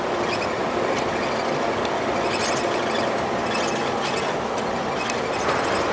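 Mercedes-Benz Actros 1848 truck's V6 diesel engine and tyre noise heard from inside the cab, running steadily while cruising on the open road.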